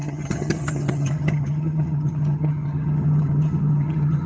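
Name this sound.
vehicle engine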